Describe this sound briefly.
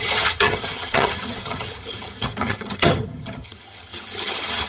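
Rustling and bumping as a person moves about and sits down in a small tiled bathroom.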